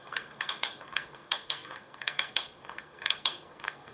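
Hot glue gun worked over a figure covered in dry pasta: a string of irregular light clicks and taps, a few a second, often in little clusters.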